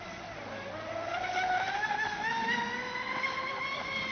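Hopf El Diabolo RC model speedboat racing across the water, its motor note rising in pitch over the first few seconds and then holding steady at speed, over a hiss of spray.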